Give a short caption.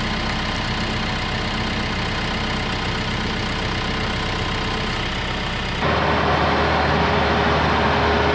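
TYM T654 tractor's diesel engine running steadily under loader work.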